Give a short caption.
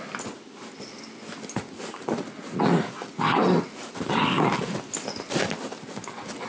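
Great Dane puppy giving several short vocal sounds.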